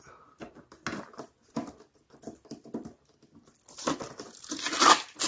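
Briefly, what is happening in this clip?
Clear plastic protective film being peeled off an appliance's plastic top panel, crackling and crinkling.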